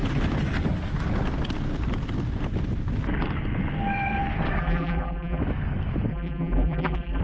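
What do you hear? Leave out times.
Mountain bike ridden fast over a dirt forest trail: wind buffeting the camera microphone and a steady rumble of tyres and frame, with constant small rattles and knocks from the bike over rough ground.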